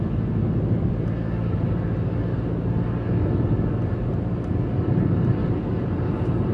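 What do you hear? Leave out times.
Car engine and tyre noise heard from inside the cabin while driving steadily on a wet road: a constant low drone with a wash of road noise over it.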